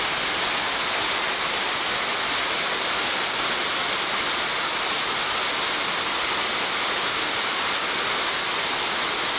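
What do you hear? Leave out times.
Heavy rain pouring down.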